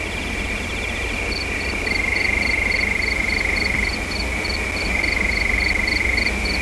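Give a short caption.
A night chorus of frogs and insects.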